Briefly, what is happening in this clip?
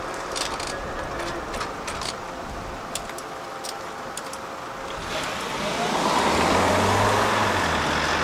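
Road traffic passing: cars drive by one after another, their engine and tyre noise swelling and fading.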